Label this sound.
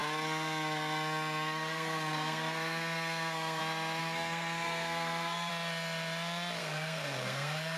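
chainsaw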